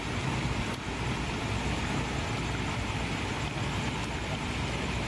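Fountain jets splashing into a basin: a steady, even rush of falling water.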